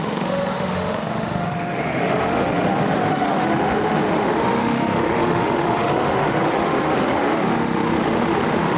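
Several go-kart engines running as the karts lap the track and pass close by, a steady loud drone with engine pitches that rise and fall. The sound changes about one and a half seconds in.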